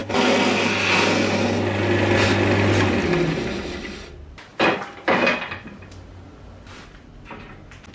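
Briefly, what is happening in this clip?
Wood lathe running with a low motor hum while a gouge cuts a spinning wooden blank.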